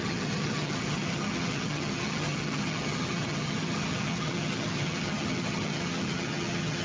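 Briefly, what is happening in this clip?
Cabin noise of a Boeing 767-300 on its descent to land: the steady drone of its turbofan engines and the rush of air past the fuselage, heard from a window seat near the engine.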